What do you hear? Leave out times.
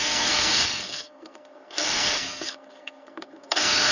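Corded electric drill driving screws to fix a baby gate's mounting bracket to a wooden door frame, run in five short bursts.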